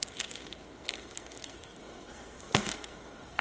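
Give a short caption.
Light handling noises from a plastic shaker of grated cheese.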